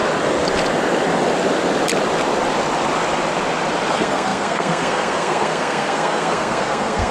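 Creek water running steadily over a shallow riffle, with a single brief click about two seconds in.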